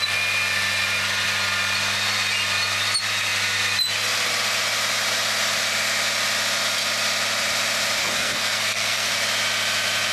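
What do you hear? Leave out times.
Case tractor engine running steadily at working revs while driving a Taarup trailed forage harvester that picks up and chops grass and blows it into a silage trailer.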